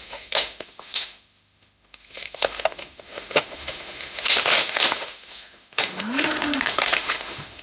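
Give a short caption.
Thin plastic blister packaging crinkling and tearing as it is peeled off a card of plastic alphabet letters by hand, with irregular crackles and sharp snaps.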